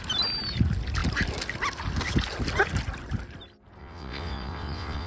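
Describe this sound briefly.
Birds calling.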